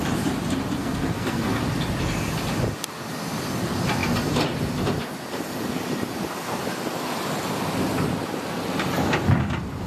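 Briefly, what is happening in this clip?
Matador ME210LC-1 excavator's diesel engine running steadily under load while its bucket digs and scrapes soil, with occasional knocks.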